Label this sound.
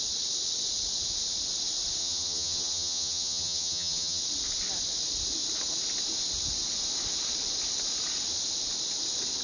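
insects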